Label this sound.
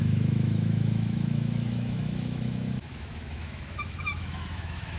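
vehicle engine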